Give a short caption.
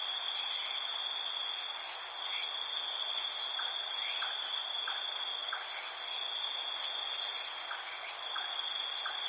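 Steady chorus of crickets and other insects, a continuous high trill that holds level throughout, with short lower chirps sounding here and there.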